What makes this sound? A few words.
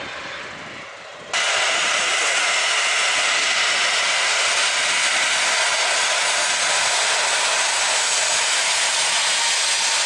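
jet engine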